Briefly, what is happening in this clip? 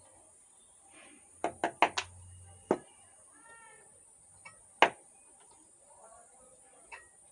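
Hand tools on metal: sharp clicks and clinks as a screwdriver works at the output transistors on a power amplifier's heatsink, freeing a shorted transistor. The knocks come singly and in quick pairs.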